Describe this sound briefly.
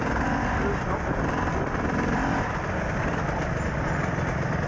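TM 250 dirt bike engine heard onboard, revving up and down as the bike is ridden along a trail. Its pitch climbs and falls sharply several times.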